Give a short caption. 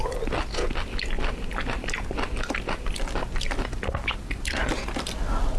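Close-up mouth sounds of eating a soft, juicy thawed frozen peach: biting, sucking and chewing, with many small wet clicks and a few louder sucks.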